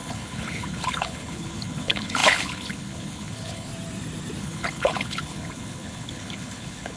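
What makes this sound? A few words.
water splashing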